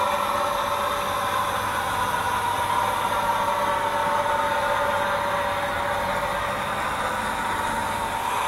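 Engine sound played by the soundcard in a 1/12 scale model railcar as the train runs, a steady, slightly wavering hum that grows louder near the end.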